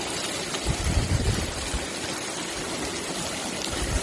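Shrimp and vegetable stew simmering in a pan on a camp stove: a steady hiss and bubbling, with a few low rumbles about a second in and near the end.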